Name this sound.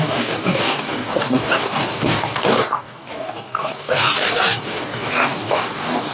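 bubble wrap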